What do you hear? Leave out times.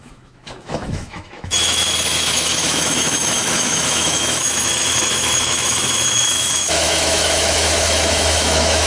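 Table saw and Makita circular saw ripping laminated veneer lumber (LVL). It runs as a series of separate cuts, the sound changing abruptly from one to the next.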